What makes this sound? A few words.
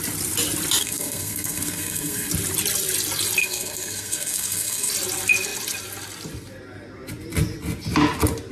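water tap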